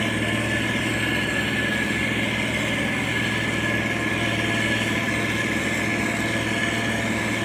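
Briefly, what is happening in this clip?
Engine of a heavy road-building machine running steadily at an even pitch.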